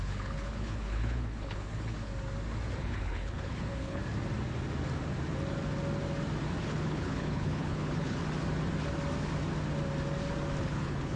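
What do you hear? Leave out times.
A Jeep driving on an off-road trail.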